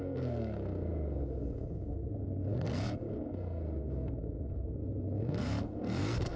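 A 2020 Shelby GT500's supercharged 5.2-litre V8, heard at its quad tailpipes through a modified exhaust with an X-pipe. It idles and is revved sharply three times, each rev dropping back to idle, sounding healthy.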